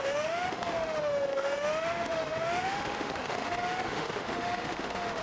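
Air-cooled Volkswagen flat-four engine of a Meyers Manx–style dune buggy running steadily at road speed, its drone wavering slightly, with rough wind buffeting on the microphone in the open cockpit.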